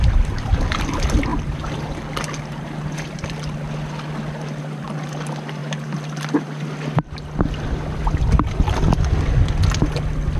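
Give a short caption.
Sea water slapping and splashing against rock and an inflatable kayak's hull, with scattered splashes from paddle strokes.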